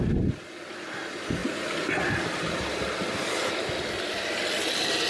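A few knocks and rubbing from a hand feeling around the toilet's water supply connection, then a steady hiss of water running through a newly fitted Fluidmaster 400 fill valve as the toilet tank refills, growing louder over the last few seconds.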